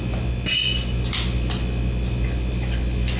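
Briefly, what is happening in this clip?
Husky licking food off lick mats: a run of irregular small tongue clicks and laps.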